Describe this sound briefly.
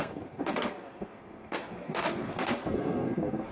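Aerial firework shells bursting one after another, sharp reports at irregular intervals over a continuous low rumble of booms and their echoes.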